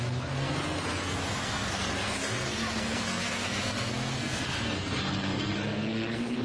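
Racing truck's diesel engine running hard under load, its pitch climbing slowly and stepping down at a gear change near the end.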